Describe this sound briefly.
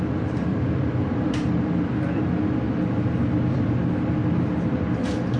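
Steady, loud mechanical drone with a low multi-tone hum, the constant machinery noise of an indoor shooting range.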